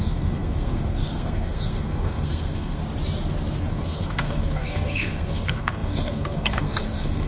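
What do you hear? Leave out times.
Layered office-and-park ambience.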